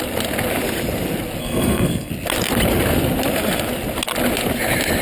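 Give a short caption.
Mountain bike rolling fast down a dry dirt trail: wind buffeting the microphone and tyres on dirt make a steady rumble.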